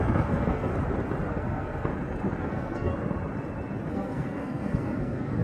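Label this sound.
car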